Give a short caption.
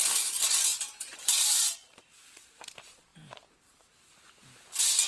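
Thin steel plates of a FIELDOOR folding fire pit being handled and laid out on a ground sheet: metal clinking and scraping.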